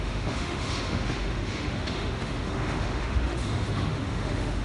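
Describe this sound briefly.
Steady din of a large, busy airport lounge: a low rumble under an even wash of noise, with scattered light clicks and clatter.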